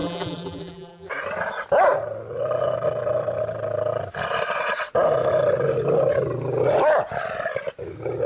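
Rottweiler growling and snarling aggressively in several long, rough stretches broken by short pauses.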